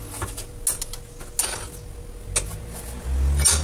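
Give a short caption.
A small iron bar knocking and clinking against a bench vise and a nylon form while it is bent by hand around the form: about five sharp separate metallic clicks.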